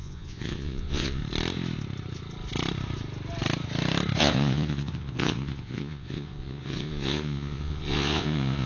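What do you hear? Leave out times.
Small 110 cc pit bike engine revving up and down over and over as the rider throttles it through wheelies.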